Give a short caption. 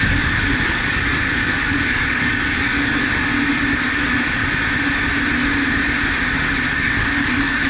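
Aerojet Rocketdyne RL10 liquid-hydrogen/liquid-oxygen rocket engine firing on a test stand: a loud, steady roar with a deep drone under a hissing rush.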